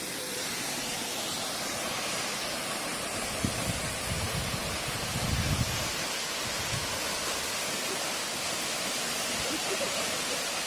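Waterfall, a thin plume dropping down a rock face into a pool, making a steady rushing splash. The rush grows fuller about one and a half seconds in, with a few low thumps around three and a half to five and a half seconds in.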